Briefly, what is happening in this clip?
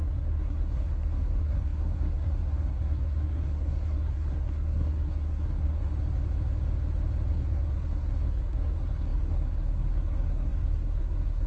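Rollback tow truck's engine idling steadily, a constant deep hum.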